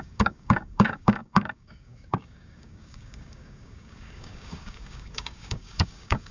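Nails being hammered into a wooden cooking plank with the back of a hatchet, pinning a trout to the board: sharp knocks about three a second, a run of six, then one more. After a pause the hammering starts again in another steady run near the end.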